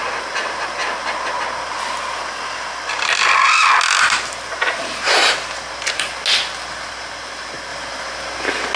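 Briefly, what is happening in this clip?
Stationery being worked on a desk.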